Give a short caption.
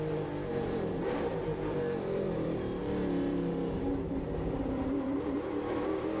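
Ford Falcon touring car's V8 engine heard from the cockpit at racing speed: it revs up through the gears with short breaks at each upshift.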